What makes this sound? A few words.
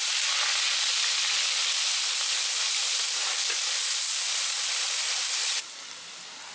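frying food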